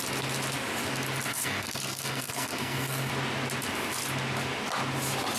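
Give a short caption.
Plastic bag crinkling and rustling as a boxed external hard drive is handled and set down.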